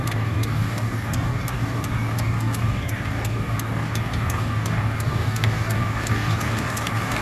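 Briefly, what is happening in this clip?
A vehicle's engine and tyre noise heard from inside the cabin while driving slowly.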